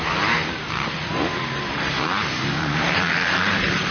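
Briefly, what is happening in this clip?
Several motocross dirt bikes racing, their engines revving up and dropping back again and again, overlapping one another.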